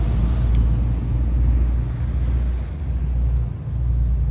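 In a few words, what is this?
vehicle engine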